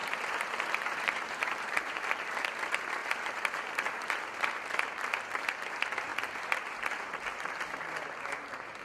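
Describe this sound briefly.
Large audience applauding: the clapping starts suddenly, holds steady and dense.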